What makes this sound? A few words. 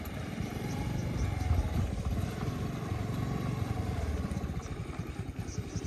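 scooter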